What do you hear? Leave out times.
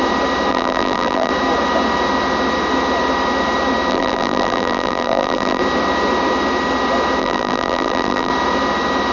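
Ampex VR-1200-C two-inch quadruplex videotape recorder running in playback: a steady whine from its spinning headwheel, with several fixed tones over an even machine hiss.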